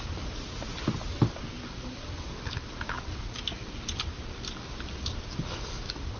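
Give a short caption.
Eating at a table: chewing, with scattered light clicks and taps of spoons and forks against a plastic bowl and the food, over a steady low rumble.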